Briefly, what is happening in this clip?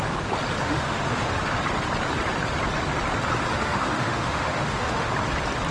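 Mountain stream rushing and splashing steadily over rocks close by.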